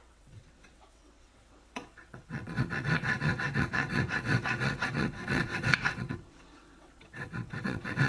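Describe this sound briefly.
Hand file rasping over a small metal part of a model locomotive frame held in a vise. A few light handling clicks come first.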